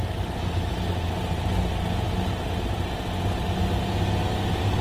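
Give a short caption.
The 425cc air-cooled flat-twin engine of a 1959 Citroën 2CV running steadily at low speed, heard from inside the small car's cabin.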